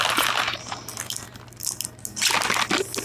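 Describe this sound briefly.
A person chewing crunchy food close to the microphone, in two loud spells of crunching.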